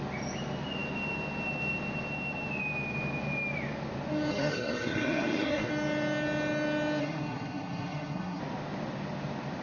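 A high whistle blows for about three seconds and drops in pitch as it ends. Half a second later a diesel locomotive's horn sounds one steady three-second blast. This fits a departure whistle answered by the driver's horn signal (semboyan 35). An idling diesel locomotive hums underneath throughout.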